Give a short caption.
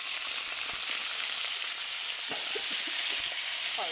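Salmon cubes sizzling steadily in a hot frying pan with chili flakes, fish sauce and hot water, a spatula stirring them now and then.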